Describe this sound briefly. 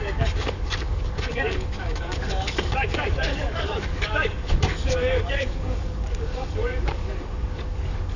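Outdoor ambience of an amateur football match: faint, distant shouts and calls from the players over a steady low rumble, with a few scattered knocks.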